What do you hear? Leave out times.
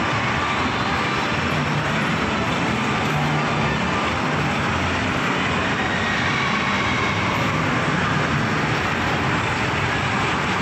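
Loud, steady din of an indoor amusement park, with a small roller coaster's train rolling along its steel track.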